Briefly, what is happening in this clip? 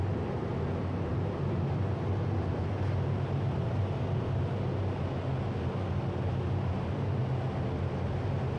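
Steady, loud machine drone with a low hum, unchanging throughout.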